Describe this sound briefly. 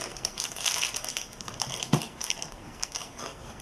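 Plastic wrapping crinkling and crackling in irregular bursts as hands pull it open and unwrap a small parcel.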